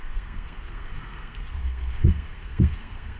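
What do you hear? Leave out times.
Paintbrush strokes on a model building's tiled roof: faint scratchy brushing and clicking of the bristles.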